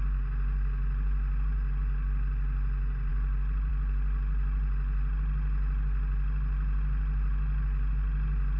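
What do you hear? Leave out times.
Racing sidecar outfit's engine idling steadily: a loud, unchanging low rumble with no revving.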